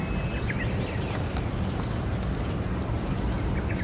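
Outdoor ambience: a steady background hiss with small birds chirping now and then, a few chirps near the start and a few more about three seconds in.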